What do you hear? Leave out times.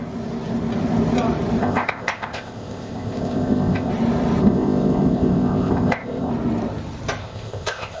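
Crab masala sizzling in a metal frying pan over a high gas flame, with a metal spatula scraping and clinking against the pan as it is stirred.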